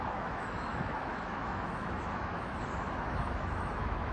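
Steady outdoor urban background noise: an even hum of distant traffic with a low rumble underneath.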